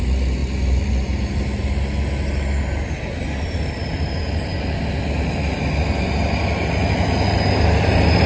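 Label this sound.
vehicle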